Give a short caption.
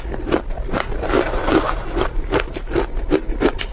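Close-miked crunching and chewing of soft shaved ice: a dense, continuous run of crisp crunches.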